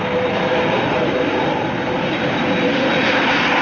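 Jet airliner taking off, its engines at full power: a loud, steady roar with a whine running through it, growing slightly louder.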